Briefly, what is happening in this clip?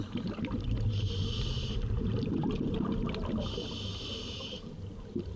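Scuba regulator breathing heard underwater.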